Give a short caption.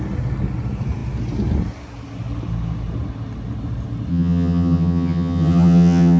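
A C5 Chevrolet Corvette's V8 running as the car pulls away.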